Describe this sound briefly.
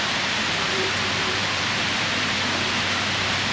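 Heavy rain pouring down, a steady, even hiss.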